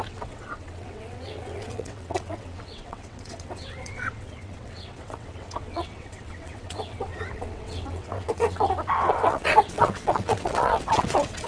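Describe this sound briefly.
Domestic chickens, a mixed flock of hens with a rooster, clucking and calling in short scattered bursts while they forage.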